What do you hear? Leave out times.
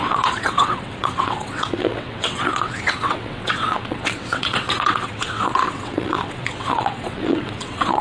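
Close-miked chewing and biting: a person eating small pieces of food by hand.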